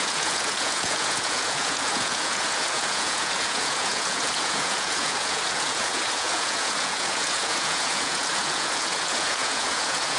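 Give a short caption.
Small rocky creek running over stones: a steady, even rush of water.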